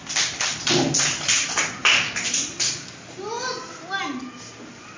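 Rhythmic hand clapping by a group of children, about four to five claps a second, lasting about three and a half seconds, then a child's voice.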